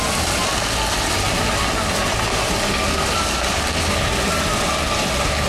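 Steady soft sizzling hiss from a saucepan of potatoes cooking in a little oil and water on a gas burner, while chopped celery is slid in from a plate, with a couple of faint taps.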